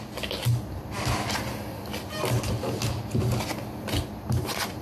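Tarot cards being gathered up and handled: a scatter of short, irregular taps and slides of card on card and on the table.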